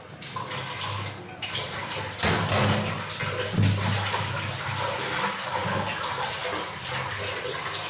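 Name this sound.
running water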